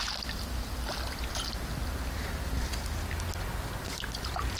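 A released pike splashing at the water's surface as it swims off, a short splash right at the start, followed by faint water movement with a few light ticks. Another brief rush of splashy noise comes near the end.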